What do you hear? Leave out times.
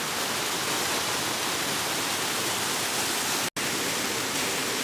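Steady rushing of a small creek waterfall, water pouring over a rock ledge.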